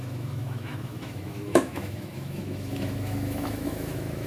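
Metal parts of a new PCP air rifle being handled, with one sharp metallic clink a little under two seconds in and small fiddling clicks. A steady low hum underlies it.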